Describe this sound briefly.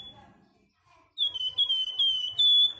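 Caged flamboyan songbird singing: two quick bursts of about five high, slurred whistled notes, each ending on a louder held note.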